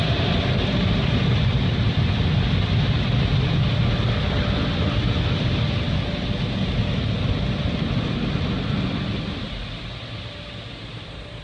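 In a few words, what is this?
air dryer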